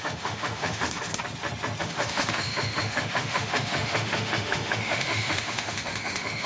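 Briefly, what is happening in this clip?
Power hammer pounding red-hot steel on its die in rapid, steady blows as an axe head is forged, with a high metallic ring that comes and goes.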